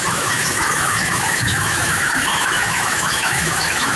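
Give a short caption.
Steady, heavy rain falling, a dense patter of many small drops.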